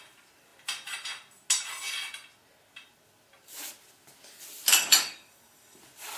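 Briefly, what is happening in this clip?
Small steel bolts clinking and scraping in the slots of aluminium mill rails as they are slid into place: a handful of separate metallic clinks.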